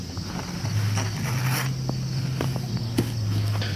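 Putty knife scraping caked grease and dirt off a wire-mesh screen in a few short strokes, over a faint steady low hum.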